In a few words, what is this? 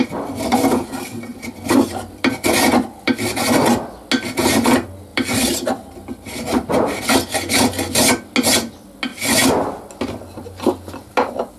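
hand plane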